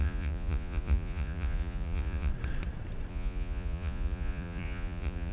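Wind rumbling over a GoPro camera carried by a moving cyclist, with irregular sharp clicks and rattles several times a second.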